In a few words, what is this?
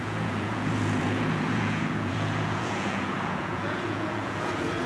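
engine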